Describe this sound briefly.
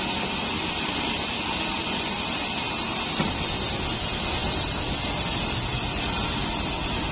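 Large vertical sawmill band saw running while its blade cuts lengthwise through a trembesi (rain tree) beam being sawn into rafters: a steady, unbroken sawing noise.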